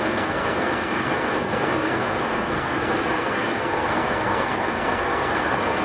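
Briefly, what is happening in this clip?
Electric commuter train running at speed. A steady, even rumble of wheels on rail, heard from the rear cab.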